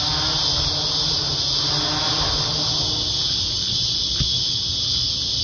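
Steady high-pitched drone of insects chirring in chorus, with a low steady hum underneath and a single sharp click about four seconds in.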